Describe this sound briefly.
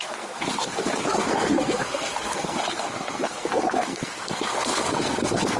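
Small lake waves lapping and splashing irregularly against the stony shore at the water's edge.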